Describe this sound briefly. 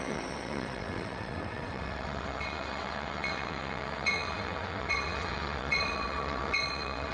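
Ex-BN EMD SD40-2 diesel freight locomotives and their train passing close by.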